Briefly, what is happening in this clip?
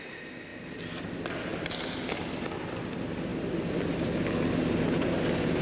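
Tennis ball struck by rackets in a doubles rally.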